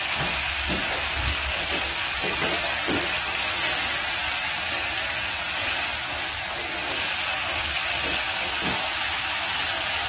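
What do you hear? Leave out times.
Marinated steak, sausages, onions and bell peppers sizzling on a Korean barbecue grill pan: a steady hiss with small crackles and pops.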